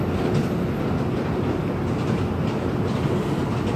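Steady low room rumble with a faint steady hum, and no separate sounds from handling.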